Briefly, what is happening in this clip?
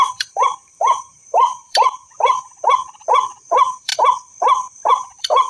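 White-breasted waterhen (ruak-ruak) call played over a Bluetooth speaker as a lure.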